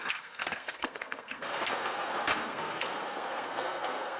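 Skateboard wheels rolling on asphalt, with several sharp clacks of the board striking the ground.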